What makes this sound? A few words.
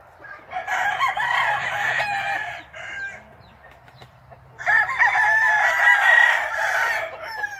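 rooster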